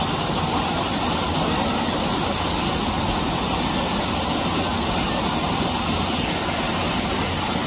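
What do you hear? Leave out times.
Steady rushing noise at a constant level, with no distinct events.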